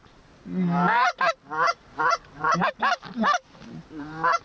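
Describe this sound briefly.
Goose honking and clucking: loud, rapid strings of short honks, in bursts separated by brief pauses.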